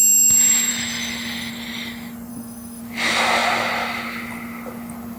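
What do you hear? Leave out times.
Slow, audible breathing.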